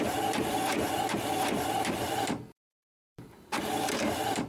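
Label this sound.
printer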